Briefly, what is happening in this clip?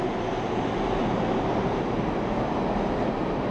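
New York subway train on the L line pulling out of an underground station.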